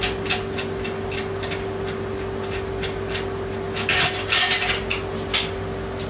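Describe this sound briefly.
Sharp clicks and taps of hard fitting parts as a non-electric bidet seat's mounting hardware is worked on at the back of a toilet bowl.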